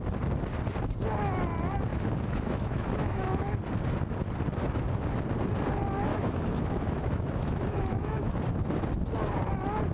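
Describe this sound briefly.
Wind rushing steadily over the microphone of a camera on a horse-drawn chuckwagon at full gallop, with the deep rumble of the running team and wagon underneath.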